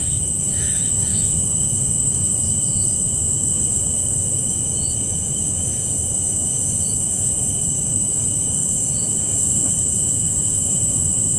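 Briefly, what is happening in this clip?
Night insect chorus of crickets.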